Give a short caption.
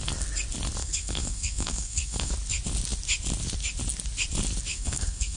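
Foot reflexology massage: thumbs and a wooden reflexology stick pressing and rubbing into the sole, heard up close as a steady stream of small skin clicks and crackles.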